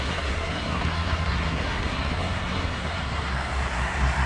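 Isuzu NRR's four-cylinder turbo-diesel engine idling steadily.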